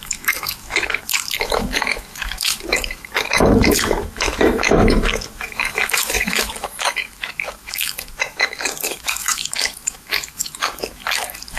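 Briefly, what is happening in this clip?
Close-miked eating sounds: chewy tteokbokki rice cakes in thick sauce being chewed, with many wet mouth clicks and smacks, and chopsticks tapping and scraping on a ceramic plate.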